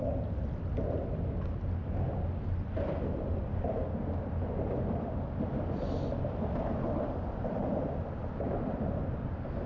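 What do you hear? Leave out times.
Small waves lapping and sloshing against a paddleboard close to the microphone, over a steady low rumble.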